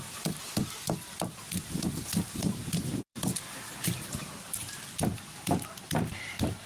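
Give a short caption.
Wooden pestle pounding chilies and garlic in a wooden mortar.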